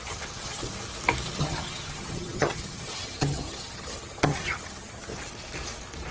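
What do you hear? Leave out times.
Chopped cabbage and onion sizzling in a ceramic-coated frying pan.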